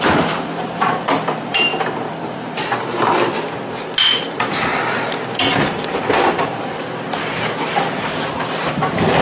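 Kitchen cupboard doors and glassware being handled: a scattered series of separate knocks and clinks, one near the middle with a short glassy ring.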